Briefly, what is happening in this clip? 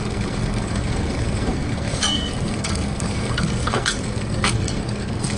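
Steady low hum with a faint frying sizzle off a flat griddle.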